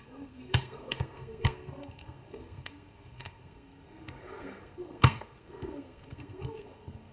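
Lock pick working the pins of a brass mortise cylinder under a tension wrench: scattered faint metallic clicks and ticks, with one sharper click about five seconds in.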